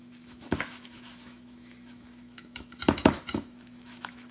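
Kitchenware being handled: one sharp knock a little under a second in, then a quick run of three or four clinks and knocks of a ceramic bowl and utensils about three seconds in.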